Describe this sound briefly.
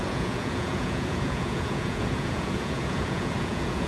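Steady rushing cabin noise on an airliner's flight deck in high-altitude cruise, the airflow and air-conditioning hiss that fills a cockpit, holding level without change.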